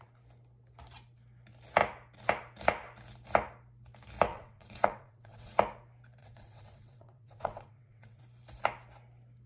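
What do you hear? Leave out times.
Luxano chef's knife dicing an onion, the blade knocking down on the work surface in irregular chops, about a dozen strikes with short pauses between, over a steady low hum.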